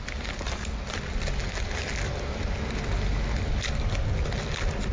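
Packaging of a wireless microphone kit being handled and opened: scattered light clicks and crinkles, with two sharper clicks near the end, over a low steady rumble.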